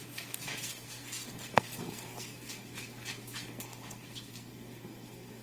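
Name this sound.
puppy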